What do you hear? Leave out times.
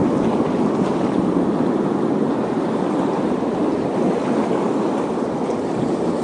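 Sea surf washing against a rocky shore, a steady rushing noise.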